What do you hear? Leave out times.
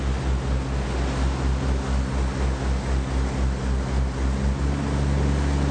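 A boat engine running under way with a low drone, over the rush of the wake water and wind buffeting the microphone.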